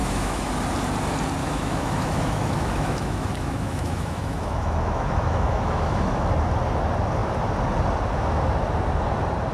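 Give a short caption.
Heavy lorry diesel engines running at low speed as articulated trucks manoeuvre in a yard, over a steady rumble of traffic.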